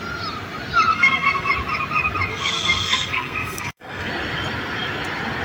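A bird calls in a quick run of repeated notes for about a second and a half, starting over half a second in, with a shorter higher call just after, over a low steady outdoor background. The sound cuts out for an instant about two-thirds of the way through.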